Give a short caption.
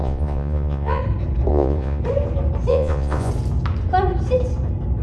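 A goldendoodle panting, between a few short spoken words, over a steady low room hum.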